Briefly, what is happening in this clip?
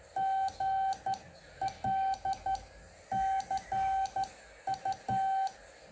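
Morse code (CW) being sent on a 2 m transceiver: a single steady tone keyed on and off in dots and dashes, the sidetone of the station transmitting.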